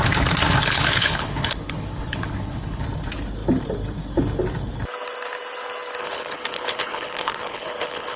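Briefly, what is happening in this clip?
Kitchen handling sounds while a sauce is made in a ceramic bowl: an egg, seasoning and a squeezed mayonnaise packet go in and are stirred together.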